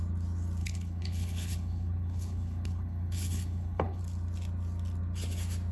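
Breadcrumbs shaken from a cardboard canister onto chicken thighs in a foil pan: short, hissy shakes every second or two, with one small click about two-thirds of the way through, over a steady low hum.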